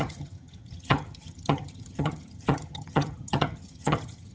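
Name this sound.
knife chopping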